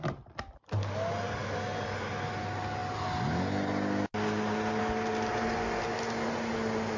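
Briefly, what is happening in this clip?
Shark Powered Lift-Away upright vacuum cleaner switched on with a click and spinning up to a steady motor whine. It runs while pushed over carpet, the noise surging now and then.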